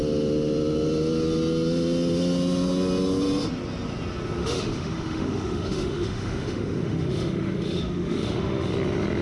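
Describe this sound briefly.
Trail motorcycle engine under way, revving up through the gears.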